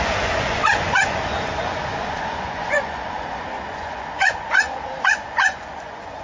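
Dogs giving short, high barks: two about half a second in, one alone a little later, then four in quick succession, over steady background noise.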